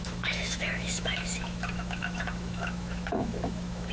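Soft whispered talking close to the microphone, then a single sharp click a little past three seconds in, over a steady low hum.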